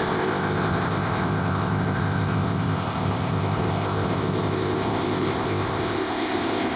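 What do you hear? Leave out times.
Small Honda four-stroke outboard motor running steadily at cruising speed as the boat motors past, with water wash from the hull and propeller.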